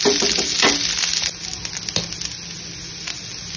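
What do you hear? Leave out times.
Minced chicken and onion frying in a nonstick pan, sizzling, with spatula scrapes and taps.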